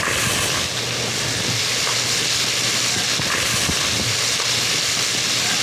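Sliced onions and green bell pepper strips sizzling in hot oil in a cast iron Dutch oven, the searing vegetables making a steady frying hiss that builds under half a second in. A couple of light clicks come near the middle.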